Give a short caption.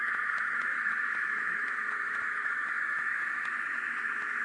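A steady hiss like radio static.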